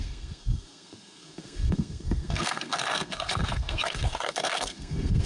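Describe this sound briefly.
Lures being rummaged through in an open hard plastic tackle box.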